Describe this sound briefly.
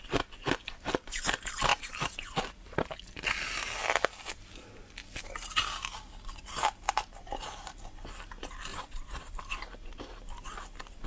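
Hard frozen ice being bitten and chewed close to the microphone: dense, rapid crunching and cracking throughout.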